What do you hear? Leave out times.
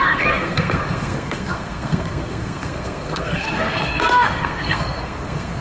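Outdoor youth football match: brief shouts and calls from young players, broken by several sharp knocks of the ball being kicked.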